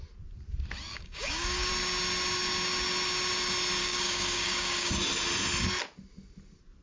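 Cordless drill with a brad-point wood bit boring a hole through the plastic lid of a hard case. A brief trigger blip comes about half a second in; then the motor whines up to speed, runs steadily for about four and a half seconds and cuts off suddenly.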